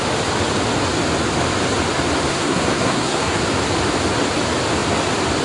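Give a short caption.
Waterfall pouring steadily into a rocky plunge pool: an even, unbroken rush of falling water.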